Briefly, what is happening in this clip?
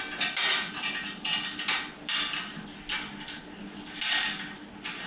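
Irregular light metallic clicks and clinks as a bicycle's rear rack and its mounting bolts are handled and threaded into the frame mounts, with a faint steady hum underneath.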